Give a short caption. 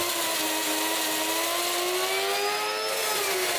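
Krups 223A electric coffee grinder running and grinding coffee beans.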